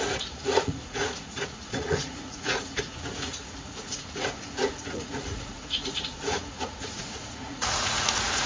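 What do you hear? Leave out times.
Hands pressing pieces of chicken fillet into coarse breadcrumbs, giving faint, separate crunchy rustles.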